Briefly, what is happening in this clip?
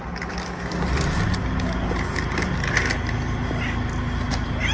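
Young kittens giving a few high, thin mews.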